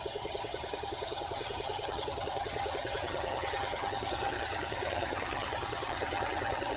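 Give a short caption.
Engine-driven circular sawmill running, its engine giving a steady low rhythmic thumping throughout.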